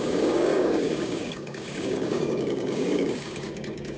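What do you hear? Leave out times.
Electric motors and geared drivetrains of RC crawler trucks whining.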